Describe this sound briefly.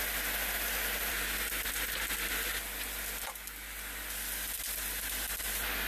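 Food-preparation sounds.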